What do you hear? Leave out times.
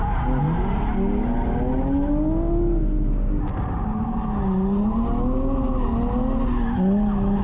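Drift cars sliding with their engines revving hard, the pitch rising and falling as the throttle is worked, over sustained tyre squeal.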